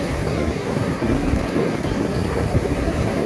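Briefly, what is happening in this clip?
Steady rushing noise of a small mountain river.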